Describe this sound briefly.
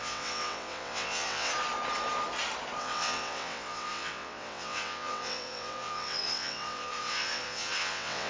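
Demolition excavator working scrap metal and rubble with its grapple: irregular metal clanks, knocks and scraping.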